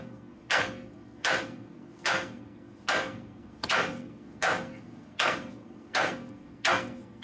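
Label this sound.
hammer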